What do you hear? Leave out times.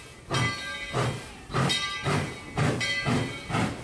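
Tweetsie Railroad No. 12, a 4-6-0 steam locomotive, pulling away.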